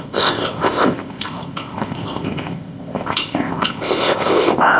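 A person chewing and biting food close to the microphone, with irregular small clicks and crunches.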